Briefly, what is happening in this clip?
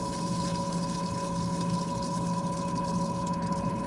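Electrodynamic shaker driving a small salted square plate at a resonance: a steady high-pitched tone with fainter tones above and below, over a hiss of salt grains bouncing on the vibrating plate.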